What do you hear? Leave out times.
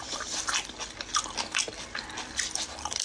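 Close-up eating sounds of whole shrimp marinated in spicy sauce: irregular biting, crunching and chewing, in many short clicks with a few longer, denser stretches.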